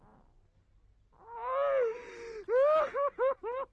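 A woman weeping aloud: faint breathing, then a breathy, gasping sob that rises into a long high cry, followed by a run of short wailing cries, each falling in pitch.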